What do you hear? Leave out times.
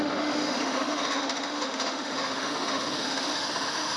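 Wood lathe running while a homemade 16 mm gouge hollows the inside of a spinning walnut blank.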